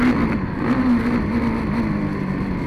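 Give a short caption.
Engine of the vehicle carrying the camera, running hard and repeatedly revving up and falling back as it goes round a dirt track, with wind and rushing noise throughout.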